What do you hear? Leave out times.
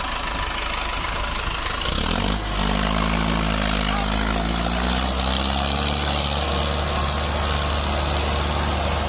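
Heavy diesel engine running.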